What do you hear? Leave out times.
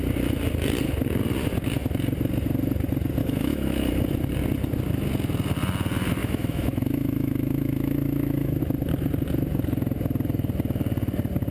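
Suzuki LT-Z250 quad's single-cylinder four-stroke engine under way.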